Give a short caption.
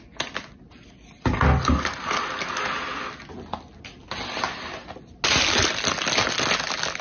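Plastic grocery packaging and produce bags crinkling and rustling as groceries are handled and unpacked.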